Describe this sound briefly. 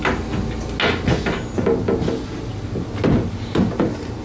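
Irregular wooden knocks and clicks of painted pinewood crib parts being fitted together by hand, the front rail being pushed onto wooden dowels against the crib end.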